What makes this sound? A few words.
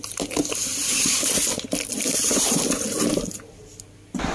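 newspaper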